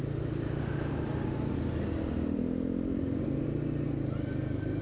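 A motorcycle engine running steadily at low road speed, its pitch rising a little in the middle and dropping back.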